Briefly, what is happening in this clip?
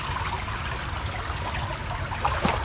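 Shallow creek water trickling steadily over rocks, with a few brief sharp clicks now and then.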